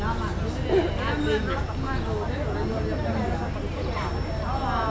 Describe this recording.
Strasenbar in Tirano Italien an der Flaniermeile